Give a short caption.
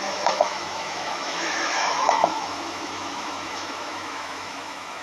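Scattered single clicks from the keypad buttons of a Foxwell AutoMaster Pro handheld OBD scan tool as its menus are stepped through, some coming in quick pairs, with faint swells of background noise between them.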